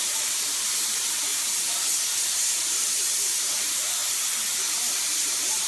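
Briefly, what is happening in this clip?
Compressed-air paint spray gun hissing steadily while it atomises and lays turquoise paint.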